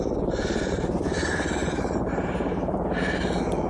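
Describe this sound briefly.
Helicopter rotor and engine running steadily, with a fast low beat from the blades.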